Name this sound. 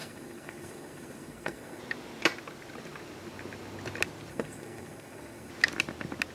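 clicks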